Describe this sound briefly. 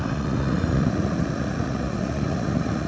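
Small forge gas burner running with a steady roar.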